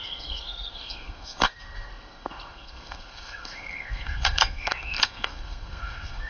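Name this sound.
air rifle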